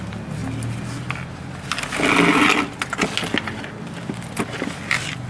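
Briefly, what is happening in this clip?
A toddler's plastic jelly sandals scuffing and stepping on patio tiles.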